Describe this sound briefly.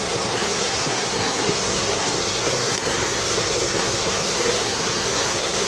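Steady, even rushing of a waterfall's falling water, without breaks.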